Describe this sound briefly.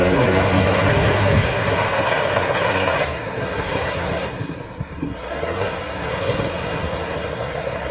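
John Deere tractor's diesel engine running hard under load while stuck in deep mud, pulling a cultivator.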